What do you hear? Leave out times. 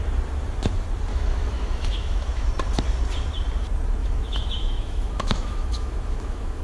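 Tennis racket volleying a tennis ball.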